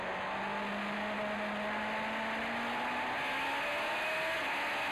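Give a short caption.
Race car engine heard onboard, running hard.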